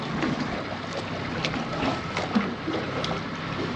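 Boat outboard motor running steadily at trolling speed, under wind on the microphone and water washing against the hull, with a few faint clicks.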